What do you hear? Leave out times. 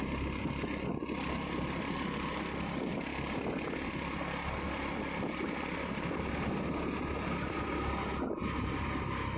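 Motorcycle engine running steadily while riding, mixed with wind rush and road noise. Two very brief gaps break the sound.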